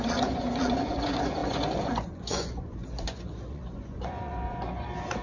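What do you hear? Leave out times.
Brother electric sewing machine running steadily, stitching elastic into swimsuit fabric.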